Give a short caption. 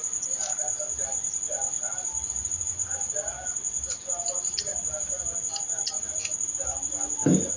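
Steady high-pitched trill of crickets, with a handful of sharp clicks and knocks from handling a plastic-and-metal selfie-stick tripod.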